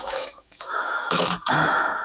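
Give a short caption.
Scraping and rustling from hands handling plastic rotary cutters and an acrylic ruler on a cutting mat while the dull cutter is swapped for another.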